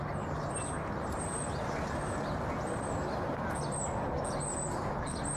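Small birds chirping: a string of short, high chirps that come more often near the end, over a steady background noise outdoors.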